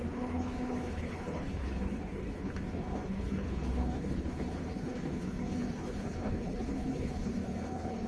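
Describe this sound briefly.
Caterpillar 320 hydraulic excavator running, heard from inside the cab: a steady diesel engine drone with a hydraulic whine whose pitch shifts a little as the arm and bucket move.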